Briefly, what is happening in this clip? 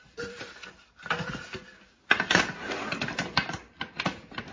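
Folding camping table being set up by hand: its metal frame poles clacking and rattling in irregular bursts as the frame is unfolded, and its slatted roll-up tabletop clattering as it is handled.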